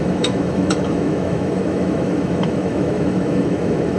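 A few light metallic clicks of combination wrenches on a nut and bolt, three of them in the first three seconds, as the nut is turned to force a rusted-in rear wheel hub out of its knuckle. A steady hum sits under them and is louder than the clicks.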